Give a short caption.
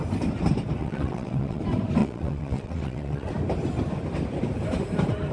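A meter-gauge passenger train heard from inside a coach: steady wheel-and-rail clatter with the clicks of rail joints, and a YDM-4 diesel locomotive working hard as it accelerates.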